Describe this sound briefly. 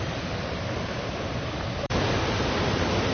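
Waterfall rushing in full flow, heard as a steady even roar.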